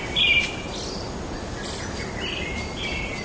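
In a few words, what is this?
bird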